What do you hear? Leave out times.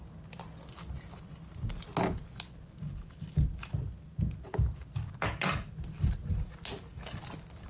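Hands kneading and stretching a stiff, putty-like homemade slime in a plastic bowl.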